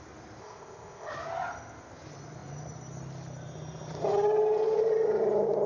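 Wild Asian elephant trumpeting: a short rising call about a second in, then a longer, louder trumpet held for about two seconds near the end.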